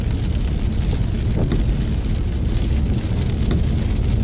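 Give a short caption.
Heavy rain on a moving car, over a steady low rumble from the drive, with a few brief louder swells now and then.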